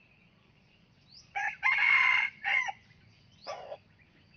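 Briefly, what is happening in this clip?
Red junglefowl rooster crowing.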